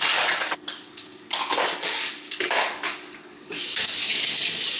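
Coconut water poured from a carton into a steel dog bowl of kibble, splashing onto the food: a few short pours, then a longer steady pour from about four seconds in.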